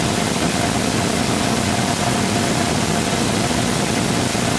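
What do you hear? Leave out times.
3D-printed Rotating Detonation Rocket Engine combustor firing at steady thrust: a loud, even rushing noise with a steady tone held under it, with no change in pitch or level.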